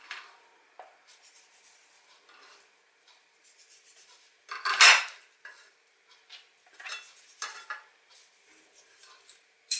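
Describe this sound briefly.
Hands handling raw beef chunks and a china plate on a plastic cutting board: scattered light taps and clicks.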